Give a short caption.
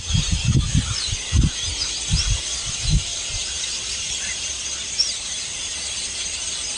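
Outdoor ambience at a bird roost: a steady high-pitched chirring of insects with scattered short bird calls.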